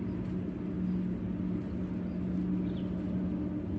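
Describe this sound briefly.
Steady low motor hum from an unseen engine or machine, swelling and easing slightly.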